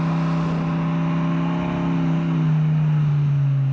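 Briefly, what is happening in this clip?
2004 Dodge Ram SRT-10's 8.3-litre V10 held at high revs in a burnout, the rear tyres spinning on the pavement.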